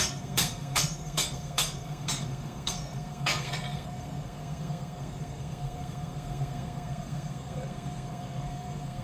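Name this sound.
hammer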